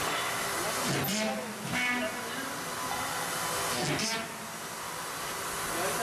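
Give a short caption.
Loud, steady hissing noise with a faint steady hum, typical of jobsite equipment running.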